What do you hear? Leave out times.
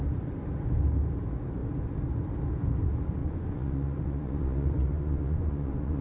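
Car driving along a highway, heard from inside the cabin: a steady low rumble of road and engine noise.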